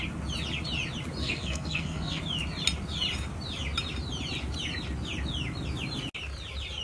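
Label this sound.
chicken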